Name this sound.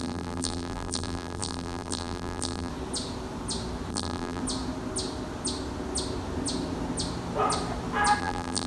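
insect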